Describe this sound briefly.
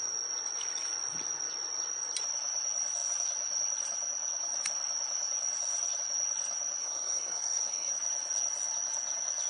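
Insects droning outdoors with one steady, high-pitched tone, over soft outdoor ambience.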